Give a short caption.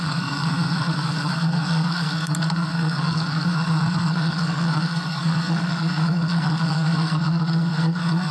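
Wind and road noise picked up by a camera on a bicycle riding along a concrete sidewalk: a low rumble with a few light knocks.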